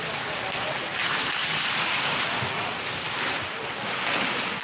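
Ice hockey being played: skates scraping and carving the ice over a steady rink hiss, with a few sharp clicks of sticks striking the puck.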